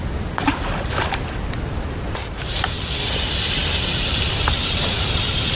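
Spinning reel being cranked, its steady high whirr running for about three seconds as line is wound in with a small fish on, after a few sharp clicks from handling the rod and reel.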